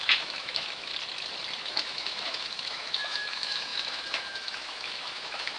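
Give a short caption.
Steady rain falling on wet ground and puddles: an even, fine hiss with a few sharper taps of close drops.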